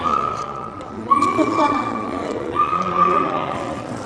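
A dog whining: three high, drawn-out whines of about a second each, over voices in the room.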